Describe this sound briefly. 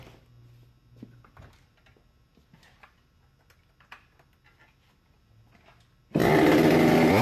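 Ported and decked Husqvarna 562 XP two-stroke chainsaw.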